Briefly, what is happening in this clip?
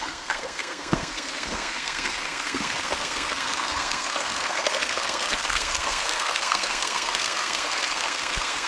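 Water trickling and splashing.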